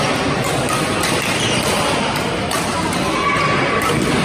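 Badminton hall ambience: scattered sharp clicks of rackets striking shuttlecocks, over a low murmur of voices, all echoing in the large hall. The sharpest hit comes about one and a half seconds in.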